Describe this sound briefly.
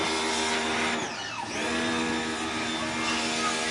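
Pressure washer's motor running with a steady hum.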